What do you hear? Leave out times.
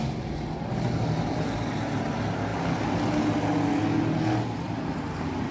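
Race car engines running hard on a short oval, several engines together with their pitch rising and falling through the laps.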